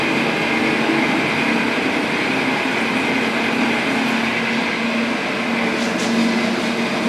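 Steady shop background hum, a constant machine or ventilation drone with one low tone running through it. A couple of faint light clicks come about five and a half seconds in.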